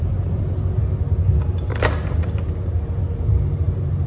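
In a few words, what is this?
tableware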